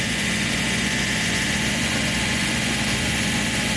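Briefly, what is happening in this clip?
Toilet paper converting-line machinery running steadily: a loud, continuous factory drone with a constant high whine over a low hum.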